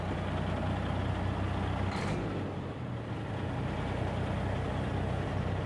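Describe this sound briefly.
Caterpillar 3406 inline-six turbo diesel of a Freightliner semi tractor running, its pitch rising and settling several times as the truck pulls away.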